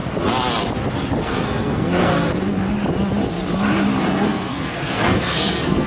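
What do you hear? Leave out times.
Off-road racing engines on a motocross track, a quad bike among them, revving up and easing off over and over, more than one at a time.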